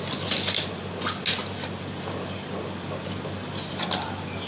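A toddler pulling open a thin cardboard snack box: a few short bursts of paperboard crackling and snapping, the sharpest snap about a second in and another cluster about three and a half seconds in.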